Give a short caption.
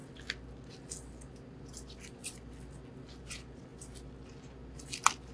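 Green onions being cleaned by gloved hands: irregular crisp snaps and rustles as outer skins are peeled off and stalks are handled and laid in a plastic basket.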